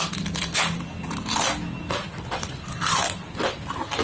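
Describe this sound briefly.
Close-up eating sounds: teeth biting and crunching through a crisp fried cracker.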